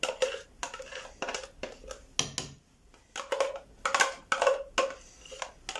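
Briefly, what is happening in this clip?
A spoon scraping and knocking inside a plastic jug, working thick blended cocoyam paste out into a pot: many short, irregular scrapes and taps.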